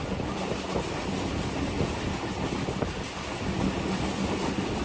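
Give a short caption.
Diesel-hauled passenger train running along the track, heard from aboard: a steady rumble and rush of air, with the wheels clicking over rail joints and a steady low hum underneath.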